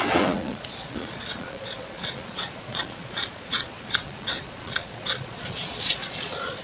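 Sharp knife cutting along an animal's lip as it is turned for taxidermy: a series of small, crisp snicks, about two or three a second.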